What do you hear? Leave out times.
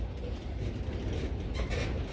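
Empty freight boxcars rolling past on the rails.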